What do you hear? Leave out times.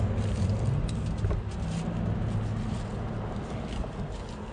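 A car engine running close by: a steady low rumble that slowly fades. Light clicks and rustles of paper wrappers and a straw sleeve sit on top of it.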